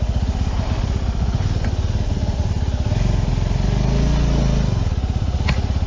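Motorcycle engine running at low speed, its firing pulses plain, with the revs rising and falling once about halfway through. A few sharp clicks come near the end.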